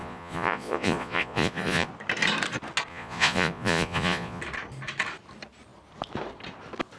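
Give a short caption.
Irregular clinks, knocks and scrapes of steel stand legs, rails and loose bolts handled on a wooden workbench as the drum sander's steel base is bolted together.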